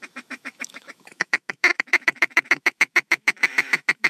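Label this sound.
duck call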